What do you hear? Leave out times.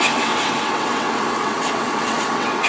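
320-grit sandpaper held against a small wooden bead spinning on a wood lathe, a steady rubbing hiss over the lathe's continuous running tone.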